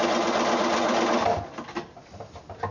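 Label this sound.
sewing machine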